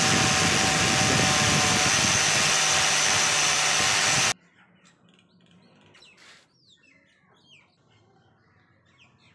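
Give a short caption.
Angle grinder fitted with a buffing wheel running steadily while polishing the steel bar of a hacksaw frame.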